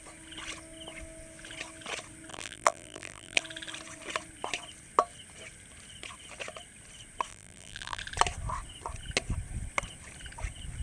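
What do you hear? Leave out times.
Metal spoon stirring and scraping a thick spice marinade in a stainless steel bowl.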